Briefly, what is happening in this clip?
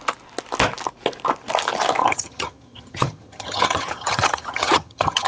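Cardboard hockey card box being opened and its foil packs crinkling and rustling as they are lifted out, with sharp cardboard snaps and taps throughout.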